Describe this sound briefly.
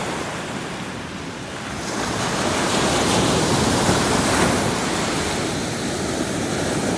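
Atlantic Ocean surf breaking and washing up a sandy beach, rising and falling in long surges.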